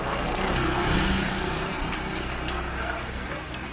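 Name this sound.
background noise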